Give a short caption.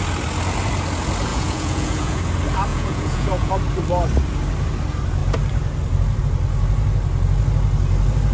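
Engine of a vintage bus running slowly at walking pace close by, a steady low rumble, under the voices of people walking alongside.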